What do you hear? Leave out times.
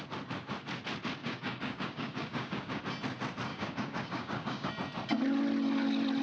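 Norfolk and Western 611, a class J 4-8-4 steam locomotive, working hard with quick, even exhaust chuffs that grow steadily louder.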